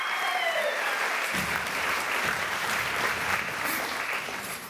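Audience applauding. In the first second a high whinny from the life-size horse puppet, voiced by its puppeteers, slides down in pitch and fades, and from about one and a half seconds in there are low irregular thuds.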